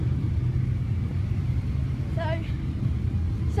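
Low, steady rumble of motorcycle engines idling in a waiting queue. A voice is heard briefly in the middle.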